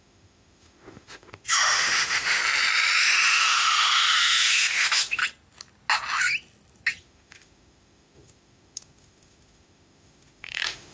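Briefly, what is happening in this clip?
A rubber balloon full of runny yellow slime squeezed by hand.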